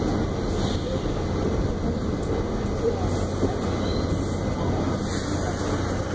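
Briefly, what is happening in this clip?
R68 subway car running through a tunnel: a steady rumble of wheels on the rails with a low hum underneath.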